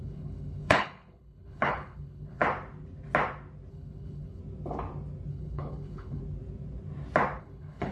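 Chef's knife chopping firm, peeled squash on a plastic cutting board: about eight sharp knocks of the blade reaching the board, unevenly spaced, the first the loudest.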